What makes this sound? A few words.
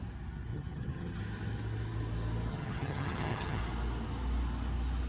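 vehicle engine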